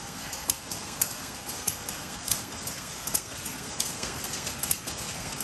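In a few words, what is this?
stationary engine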